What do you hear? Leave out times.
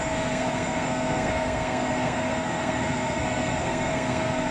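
1975 Chevrolet Brigadier service truck's engine running steadily at idle while its hydraulic crane is worked, with a steady whine over the engine.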